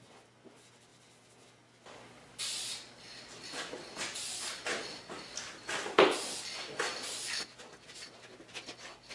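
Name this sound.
rubbing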